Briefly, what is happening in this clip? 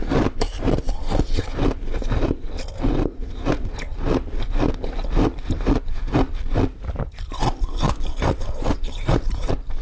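Close-miked crunching and chewing of frozen slushy ice, a rapid, steady run of crunches from bites of the icy slush.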